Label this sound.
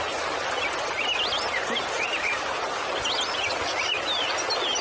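waterfall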